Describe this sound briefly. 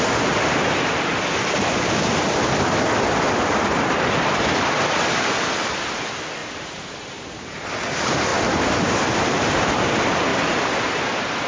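Waves washing in and out.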